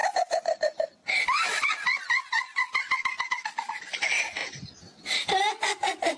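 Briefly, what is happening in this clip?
High-pitched laughter in rapid 'ha-ha' pulses, in three long fits that each slide down in pitch.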